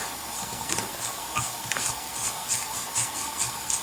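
Small bristle brush lightly stroking craft-fur fibers on a wire dubbing brush: a faint, even run of soft brushing strokes, about three a second.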